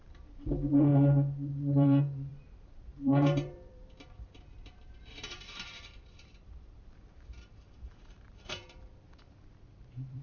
Sasino, summerhouse at Malinowa Road, backyard - foot and cast-iron lid
a short composition for a foot scraping concrete dust and a cast-iron lid of a water well.